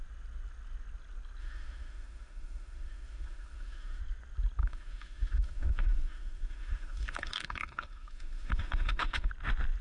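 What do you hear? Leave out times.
Small waves lapping and splashing against a head-mounted camera at the sea surface, heard muffled through a neoprene dive hood over a low rumble.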